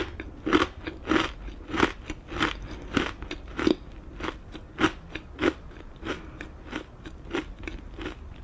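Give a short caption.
Close-miked chewing of crunchy kaki-no-tane rice crackers.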